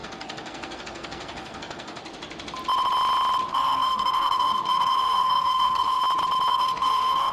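Experimental noise performance: a rough, noisy drone for about three seconds, then a loud, piercing steady tone cuts in, alarm-like, flickering with brief dropouts.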